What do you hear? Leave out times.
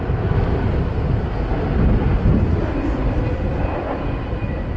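Double-stack container train's cars rolling away on the rails: a steady rumble of wheels on track that slowly fades.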